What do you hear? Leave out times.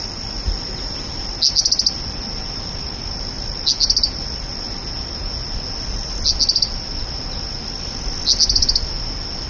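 Steady high-pitched insect chorus.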